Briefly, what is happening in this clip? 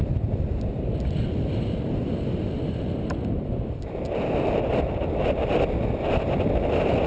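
Airflow buffeting the microphone of a camera on a paraglider in flight.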